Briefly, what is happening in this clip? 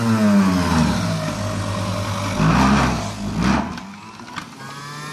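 Electric centrifugal juicer's motor whining as carrots are pressed down the feed chute. Its pitch drops each time a carrot loads it and rises again as the carrot is shredded through, repeatedly, with short crunching clicks.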